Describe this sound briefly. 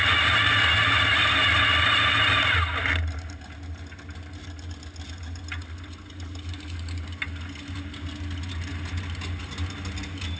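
Vintage supermodified race car's engine running at low speed through the pits, heard up close from the cockpit.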